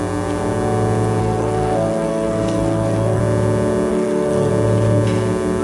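Church organ playing slow, sustained chords, the held notes changing every second or two.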